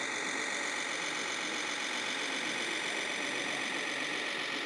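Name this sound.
RC truck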